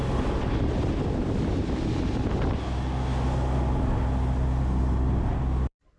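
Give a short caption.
Boat under way: an Evinrude outboard engine running steadily, with wind on the microphone and water rushing past the hull.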